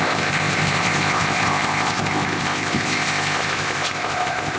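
The Cummins 6.7-litre turbo diesel of a 2007 Dodge Ram 2500HD idling steadily through an aftermarket big-pipe exhaust. A couple of light clicks come in the second half.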